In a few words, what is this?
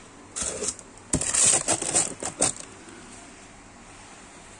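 paper wrapping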